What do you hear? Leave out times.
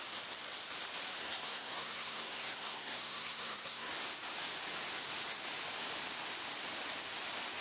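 Fast, shallow rocky stream rushing and tumbling over stones, a steady, even rush of water with a high hiss on top.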